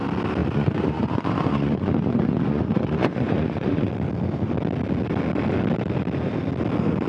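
BMW R 18 Bagger's big boxer twin engine pulling hard under hard acceleration, its pitch climbing with the revs, under heavy wind buffeting on the microphone. A brief click about three seconds in.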